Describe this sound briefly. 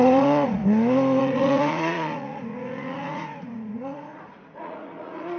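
Porsche 911 GT3 rally cars' flat-six engines revving hard as they pass, the pitch climbing and dropping back again and again with the gear changes.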